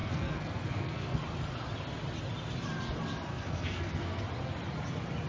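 Steady low rumble of outdoor background noise with a fainter hiss above it, and a brief faint call about four seconds in.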